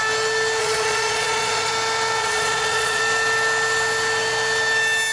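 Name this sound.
router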